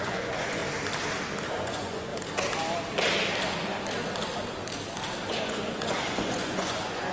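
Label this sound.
table tennis ball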